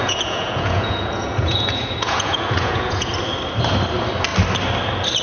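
Badminton rally: repeated sharp cracks of rackets striking the shuttlecock, mixed with short high squeaks of court shoes on a wooden floor, over the hum of a large hall.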